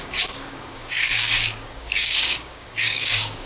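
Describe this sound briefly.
Double-edge safety razor (Romer 7 S1 hybrid head with a sharp Bic Chrome Platinum blade) scraping through two-day stubble under shaving cream.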